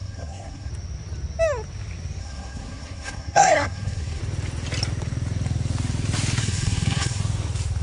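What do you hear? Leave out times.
Macaque calls: about seven short, squeaky calls that fall steeply in pitch, coming irregularly through the stretch. Under them run a steady low rumble, a faint steady high tone and a few light clicks.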